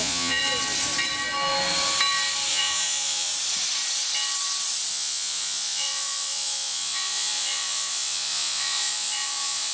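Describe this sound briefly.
Sierra Railway No. 3, a 4-6-0 steam locomotive, hissing steadily with escaping steam.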